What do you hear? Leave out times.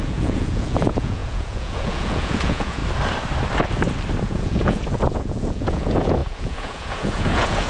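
Wind buffeting the microphone of a moving skier, with the skis scraping and hissing over packed snow in repeated surges through the turns.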